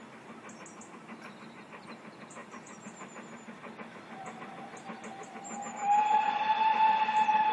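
Whistle of the GWR Castle-class 4-6-0 steam locomotive Earl of Mount Edgcumbe, one long blast. It comes in faintly about four seconds in, turns loud about two seconds later and eases off near the end. A steady rumble of the train runs underneath.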